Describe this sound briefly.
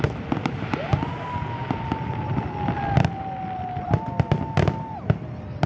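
Fireworks display bursting, a dense run of bangs and crackling.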